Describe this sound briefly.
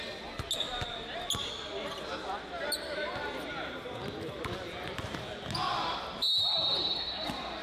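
Basketball bouncing on a hardwood gym floor and sneakers squeaking, over steady crowd chatter in a large gym.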